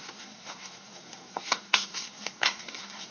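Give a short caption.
Tarot cards being handled, heard as faint, irregular snaps and rustles scattered through a low steady hum.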